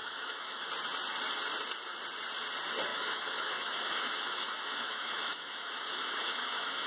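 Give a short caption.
Chicken breast pieces sizzling steadily in a non-stick frying pan.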